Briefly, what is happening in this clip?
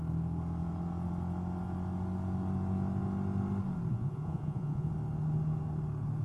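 A Honda XLR250R's single-cylinder four-stroke engine running under way, heard from the rider's helmet with road and wind noise.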